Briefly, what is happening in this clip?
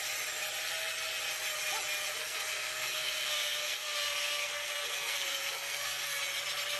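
An electric power tool running steadily under load: a constant motor whine over a loud, even hiss.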